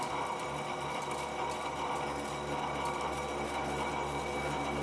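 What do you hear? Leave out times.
Engine lathe turning a conveyor roller of welded AR-plate steel discs, the tool cutting with chatter: a steady ringing tone over a rough cutting noise.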